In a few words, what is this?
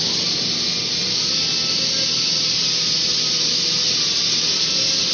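hiss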